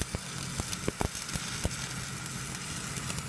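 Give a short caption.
Welding arc from a stick electrode clamped in a TIG torch with shielding gas flowing, sizzling steadily with frequent sharp pops and crackles of spatter.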